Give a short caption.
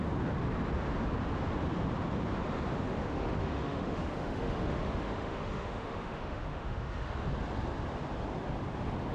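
Ocean surf breaking and washing up a sandy beach, a steady rush with no pauses, with wind on the microphone.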